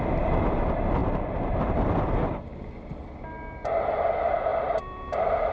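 Radio receiver audio in a car cabin: loud static hiss with a steady whine. It drops away suddenly about two and a half seconds in, then the whine comes back with short beeps at several different pitches.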